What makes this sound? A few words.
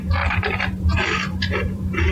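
chewing chips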